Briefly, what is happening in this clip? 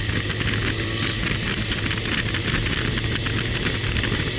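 Wind rushing over the microphone of a moving motorcycle, with the bike's engine running as a low drone underneath.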